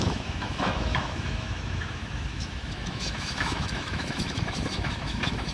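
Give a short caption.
Kobelco long-reach excavator's diesel engine running steadily as the machine works.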